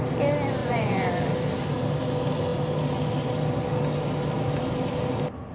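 Small beef steaks sizzling loudly as they sear in a very hot stainless-steel pan, with a steady hum and a held tone underneath. The sizzle cuts off suddenly about five and a half seconds in.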